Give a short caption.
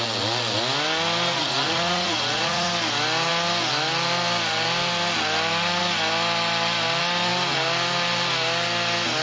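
Two-stroke gasoline chainsaw ripping lengthwise through very hard wood, the engine held at high revs under load.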